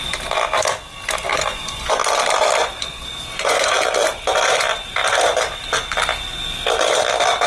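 Handheld inductive tone-tracer probe buzzing and crackling from its speaker in short uneven bursts as its tip is swept along the terminals of a telephone punch-down block, searching for the toned pair. A faint steady high whine sits underneath.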